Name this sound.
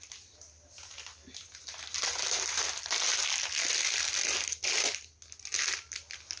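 plastic bag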